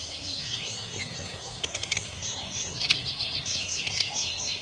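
Birds chirping in rapid series of short, high, descending notes, with a few sharp clicks in the middle.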